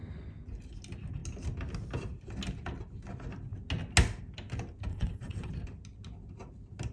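Small irregular clicks and taps of plastic parts as a replacement pinch roller is worked by hand onto its arm in a Technics RS-TR474M2 cassette deck mechanism, with one louder click about three and a half seconds in.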